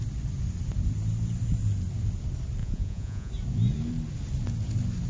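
A steady low rumble of outdoor background noise.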